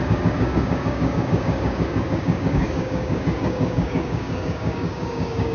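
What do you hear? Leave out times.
Odakyu 8000 series field-chopper electric train running, heard from inside the car: wheels clicking over the rails under a motor whine that falls steadily in pitch as the train slows.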